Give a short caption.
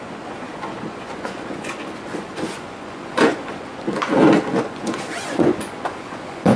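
Hands handling a plastic laptop case.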